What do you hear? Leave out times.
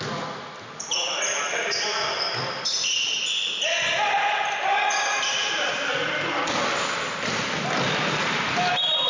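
Basketball game in a large gym: a ball bouncing on a wooden court and players' indistinct voices calling out, echoing through the hall.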